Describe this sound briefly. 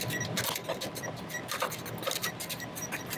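Ratcheting torque wrench and hand tools clicking and clinking irregularly on metal while the oil pan bolts are tightened to 7 foot-pounds.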